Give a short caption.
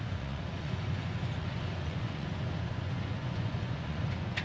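Off-road rock-crawling vehicle's engine running steadily.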